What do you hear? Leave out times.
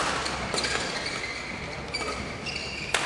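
Badminton rally: rackets hitting the shuttlecock in sharp cracks.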